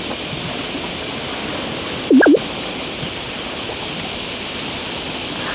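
Steady hiss of wind and sea at the shore. About two seconds in comes one brief, louder squeaky sound whose pitch swoops up and down twice.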